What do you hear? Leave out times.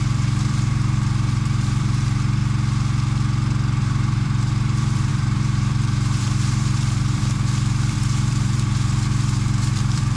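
Engine on a firefighting crawler rig running steadily at constant speed while it pumps water, with a faint hiss of water spray from the hose nozzle.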